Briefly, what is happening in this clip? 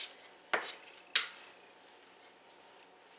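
Chef's knife blade scraping and tapping diced onion across a plastic cutting mat, gathering it into a pile: a run of short strokes and longer rasping scrapes. Later comes a single sharp knock.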